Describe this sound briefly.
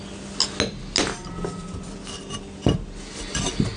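A handful of sharp metallic clicks and clinks, some ringing briefly, as a steel punch and small squares of 2 mm black mild steel sheet are handled and knocked against each other.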